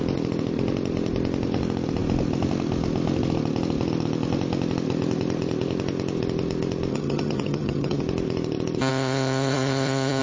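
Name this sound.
model airplane engine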